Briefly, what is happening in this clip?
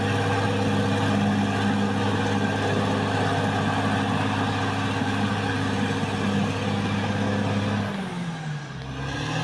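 Caterpillar D6R XL bulldozer's diesel engine running loudly.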